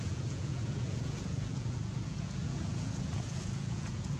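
Steady low rumble of outdoor background noise, even and unbroken, with no distinct events standing out.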